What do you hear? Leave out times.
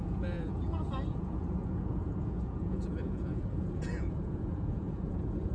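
Steady road and engine noise inside a moving car's cabin, a low, even rumble.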